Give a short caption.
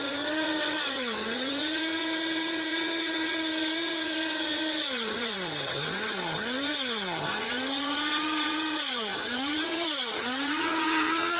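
Stihl two-stroke gas chainsaw rounding and shaping wood, revving up and down over and over.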